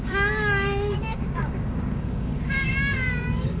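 Two drawn-out, high-pitched vocal calls in a child's voice, the second much higher than the first, over the steady low rumble of the moving pickup truck in the cab.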